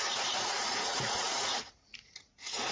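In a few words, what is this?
aerosol spray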